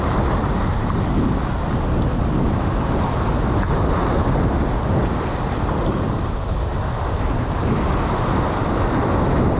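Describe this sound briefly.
Wind blowing across the microphone over small waves washing and splashing against the rocks of a jetty, a steady rushing noise with no break.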